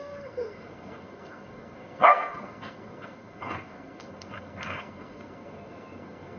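Dog barking: one sharp, loud bark about two seconds in, then two fainter barks. A high held whine or cry fades out at the start.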